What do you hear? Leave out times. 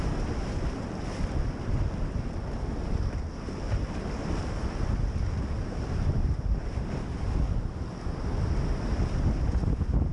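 Whitewater rapids rushing and splashing around a whitewater kayak, heard close to the water.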